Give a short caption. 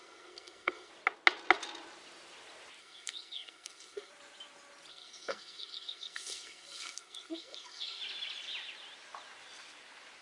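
Small birds chirping in quick runs over a quiet outdoor background.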